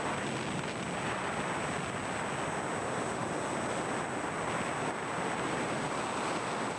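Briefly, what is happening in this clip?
Onboard audio of an FPV model aircraft in flight: a steady rush of wind on the camera's microphone mixed with motor and propeller noise, with a thin, steady high whine.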